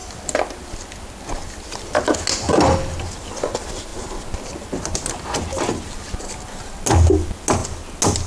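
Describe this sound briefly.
Scattered clicks, knocks and light rattles of a translucent plastic coolant degas reservoir being worked loose and lifted out of the engine bay by hand.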